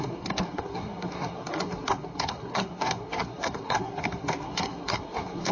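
Irregular sharp metallic clicks, several a second, of a hand tool working the nut on a cable terminal stud, over a faint steady hum.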